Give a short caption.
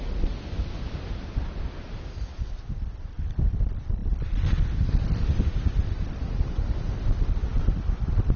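Wind buffeting the microphone with a heavy low rumble, over the wash of surf that swells and fades several times.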